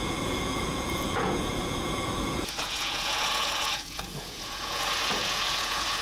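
Plant-based burger patty sizzling in a frying pan on a portable gas camp stove. A low rumble with one knock comes first, then about a third of the way in a steady frying hiss takes over, easing briefly once.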